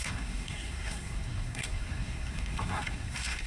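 Fishing rod and spinning reel being handled while a hooked fish is played: a few sharp clicks, spaced about a second and a half apart, over a low steady rumble.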